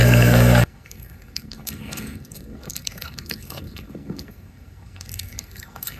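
De'Longhi Magnifica S espresso machine's pump humming steadily as espresso pours, cut off sharply about half a second in. Then a Chihuahua chewing a small hand-fed treat: faint, irregular crunching clicks.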